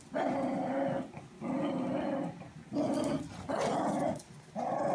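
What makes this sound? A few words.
dog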